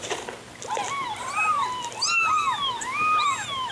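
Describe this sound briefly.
One-week-old kittens mewing.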